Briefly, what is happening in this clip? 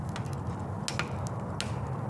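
Fire in a fire pit crackling: about half a dozen sharp pops at irregular intervals over a low, steady background rumble.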